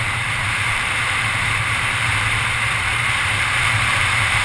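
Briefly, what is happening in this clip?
Steady rush of wind over the microphone mixed with mountain-bike tyres rolling fast on asphalt during a downhill run.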